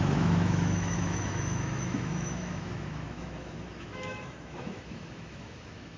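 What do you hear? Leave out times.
Engine of a road vehicle running close by.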